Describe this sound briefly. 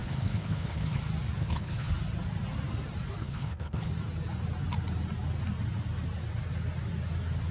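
Outdoor ambience of a steady low rumble with a continuous high-pitched insect drone, broken by a few faint clicks.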